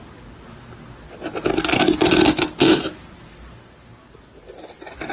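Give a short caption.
A hand carving chisel paring grooves into a turned wooden lampshade.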